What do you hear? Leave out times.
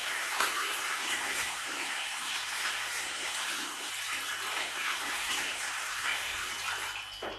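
Water running steadily from a tap in a steady rush.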